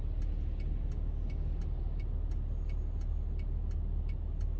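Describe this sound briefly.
Steady low rumble of a moving car heard from inside the cabin.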